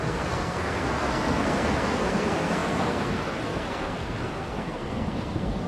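Ocean surf surging and washing through a narrow rocky channel, a continuous rush that swells a second or two in and then eases off, with some wind on the microphone. The swell is running high.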